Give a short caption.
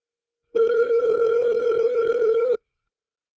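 Telephone ringback tone heard while a call rings out.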